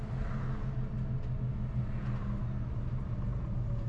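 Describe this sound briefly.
Interior engine sound of a 2004 MAN 12.223 SLF city bus's 6.9-litre turbo diesel while driving, a steady low drone that rises and falls in pitch several times as the bus accelerates and its five-speed automatic gearbox changes gear.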